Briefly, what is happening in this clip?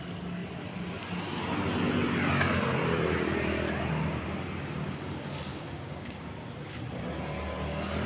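Motor vehicle engine running close by, with a steady low pitch.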